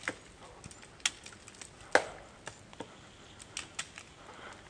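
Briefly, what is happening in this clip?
Pileated woodpecker pecking at the wood of a broken tree trunk: sharp single knocks at an irregular pace, some in quick pairs, with short pauses between them.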